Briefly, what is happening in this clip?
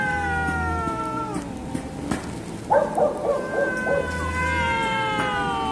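Two cats yowling at each other in a standoff before a fight.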